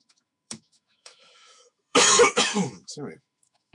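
A man coughs and clears his throat about two seconds in, the loudest sound here. Before it come two short sharp clicks of hard plastic card holders knocking together as they are handled.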